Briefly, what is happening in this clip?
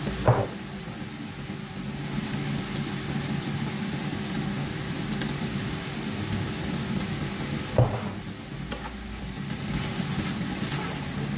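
Stir-fry vegetables sizzling in a non-stick frying pan while a spatula stirs through them.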